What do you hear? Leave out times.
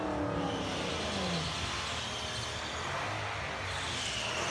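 A 2017 Dodge Challenger Hellcat and a 1,000-plus-horsepower 1971 Plymouth Cuda doing burnouts before a drag race.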